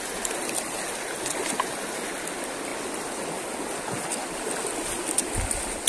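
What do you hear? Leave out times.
Stream water rushing steadily, an even running noise.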